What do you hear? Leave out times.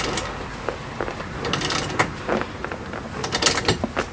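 Ratchet wrench clicking in short bursts, with sharp metallic clicks as the anti-roll bar clamp bolts are tightened.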